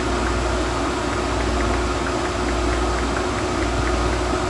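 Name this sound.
machine hum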